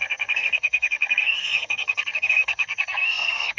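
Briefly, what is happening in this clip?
Kingfisher nestlings calling continuously, a fast, buzzy ticking churr at a steady high pitch, typical of begging chicks.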